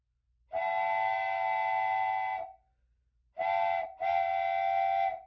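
Diesel locomotive air horn sounding a chord: a long blast of about two seconds, a short blast, then another long one.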